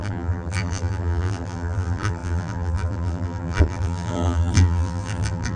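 Scattered small clicks and taps from a gloved hand working the Fumoto oil drain valve and its plastic locking clip, over a steady low rumble.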